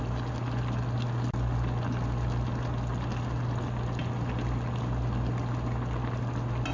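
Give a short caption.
Beef hot pot broth simmering in a wide pan, with a few light clinks of a metal ladle against the pan over a steady low hum.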